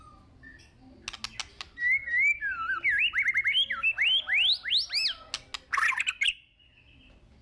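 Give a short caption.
White-rumped shama singing.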